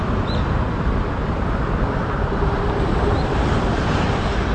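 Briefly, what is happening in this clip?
Steady outdoor city ambience: a continuous low rumble with a couple of faint, short high chirps.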